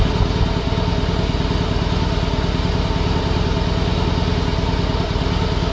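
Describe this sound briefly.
Harley-Davidson Heritage Softail Classic V-twin idling through its home-modified muffler, packed with a pipe and sound-absorbing material.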